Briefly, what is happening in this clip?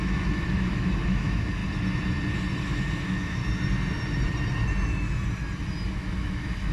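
Energica Eva electric motorcycle riding at speed: a steady high whine from its electric drive, several thin tones together, over a constant low wind rumble on the microphone.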